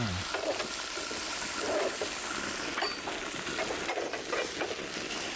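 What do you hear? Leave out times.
Egg omelette frying in oil in a non-stick pan, a steady sizzle, with the scattered clicks and scrapes of a spatula working the food.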